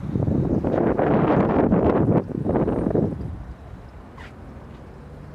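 Wind buffeting a handheld camera's microphone outdoors, loud and gusty for about three and a half seconds, then dying down to a low steady rumble.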